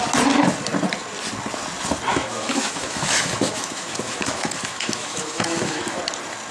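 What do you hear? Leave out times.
Chinese crested puppies play-fighting.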